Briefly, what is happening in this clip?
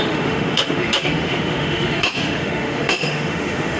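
A hand hammer striking metal at the rim of a motorcycle alloy wheel, knocking the old tyre's bead loose for removal.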